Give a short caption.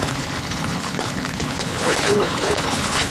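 Light rain: a soft, even hiss with a few sharp, irregularly spaced ticks of drops striking close by.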